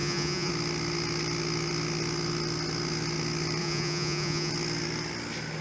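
Small oil-sealed electric vacuum pump running steadily with a hum and a fast even pulse, working hard and running hot while pulling a deep vacuum on sealed steel drums. It grows slightly fainter about five and a half seconds in.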